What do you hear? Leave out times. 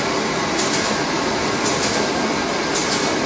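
Rebuilt Turing Bombe codebreaking machine running: a steady mechanical whirr and clatter from its banks of rotating drums.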